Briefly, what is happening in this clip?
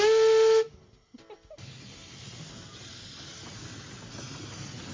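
Narrow-gauge steam locomotive's whistle.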